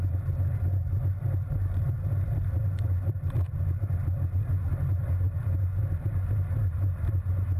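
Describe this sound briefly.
Wind buffeting the microphone of a handlebar-mounted action camera on a road bike moving at speed.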